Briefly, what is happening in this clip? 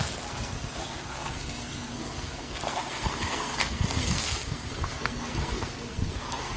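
Swimming-pool water splashing and sloshing as children wade and swim, with gusts of wind on the microphone rumbling in a few times.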